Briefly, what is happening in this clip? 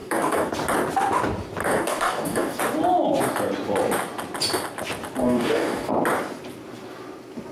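Table tennis rallies: a plastic ball clicking quickly off bats and the table, in runs broken by short pauses between points.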